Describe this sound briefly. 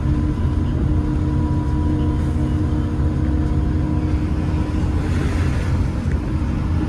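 Sleeper bus running at speed on the highway, heard from inside the cabin: a steady low engine drone and road rumble.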